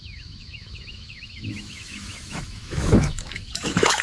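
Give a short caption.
Water splashing and sloshing as a hooked largemouth bass thrashes at the surface beside a kayak.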